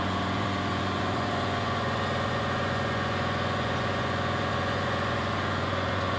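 A motor running steadily: a constant droning hum with a fast, even pulse and no change in speed.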